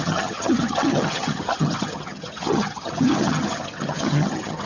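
River water splashing and trickling around a landing net held at the side of a drift boat, with a netted steelhead in it. The sound is an uneven, continuous wash with irregular louder splashes.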